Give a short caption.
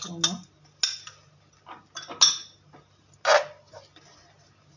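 A metal spoon knocking and scraping against a clay tajine as spices are spooned into the oil.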